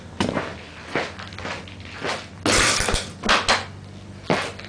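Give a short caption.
Footsteps and handling noise on a concrete garage floor.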